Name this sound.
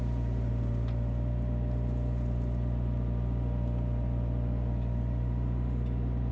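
excavator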